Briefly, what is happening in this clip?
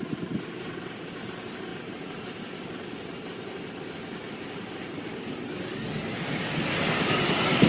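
A double-decker bus heard from its open top deck as it moves along.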